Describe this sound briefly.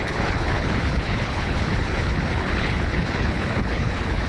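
Steady wind rush over the onboard camera's microphone of a foam RC model plane in flight.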